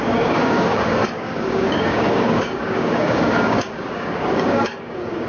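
Roti frying in oil on a flat round griddle pan, sizzling, with metal spatulas clicking and scraping against the pan. The sizzle drops and swells abruptly several times.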